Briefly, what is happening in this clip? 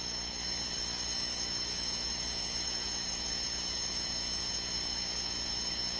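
Steady electrical hum with a constant hiss on the aircraft's cockpit radio and intercom audio feed, with no transmissions, during the climb.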